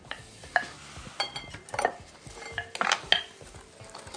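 Wire whisk clinking and scraping against a glass mixing bowl, stirring melted butter, sugar and vanilla, in irregular taps, a few of them ringing briefly.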